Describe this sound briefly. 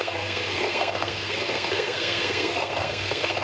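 Hand-held electric beater running steadily with a motor hum, its beaters scraping against a stainless steel bowl as they cream ghee and powdered sugar into a paste.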